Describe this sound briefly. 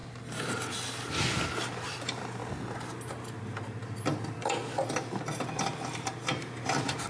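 Light clicks and rattles of hands working behind a car's headlamp housing, seating a new 9003 halogen bulb and its metal wire retaining hoop.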